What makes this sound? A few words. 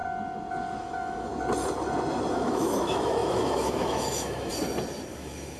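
train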